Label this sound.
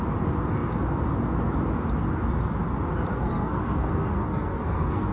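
outdoor ambience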